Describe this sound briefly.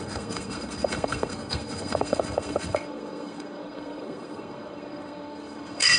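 Kitchen prep noises on a wooden cutting board over a steady low hum.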